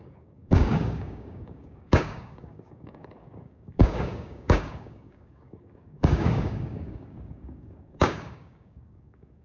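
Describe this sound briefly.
Aerial shells from a 500-gram, 12-shot consumer firework cake with 1.5-inch tubes bursting with loud bangs, each ringing out and fading.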